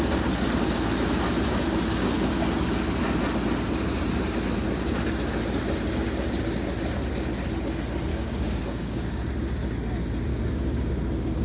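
Tractor-driven maize thresher running steadily: a loud, even mechanical din over a low engine hum, as shelled maize pours out into the trolley.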